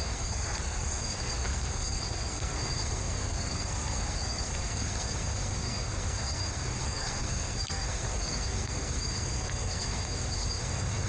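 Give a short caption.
Steady, high insect chorus of dusk crickets, with a low rumble underneath and a few scattered sharp clicks.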